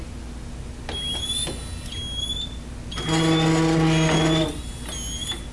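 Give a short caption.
BOT-3000 tribometer's drive motor running as the self-propelled tester travels across a wet ceramic tile in a dynamic coefficient of friction test. Short high whines come first.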